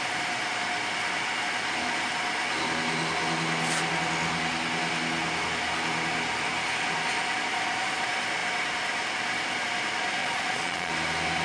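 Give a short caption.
Milling machine running.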